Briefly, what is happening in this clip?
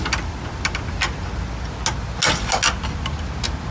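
Scattered light clicks and knocks.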